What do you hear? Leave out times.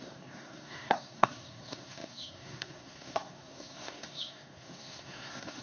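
A small terrier snapping at scattered grass seed.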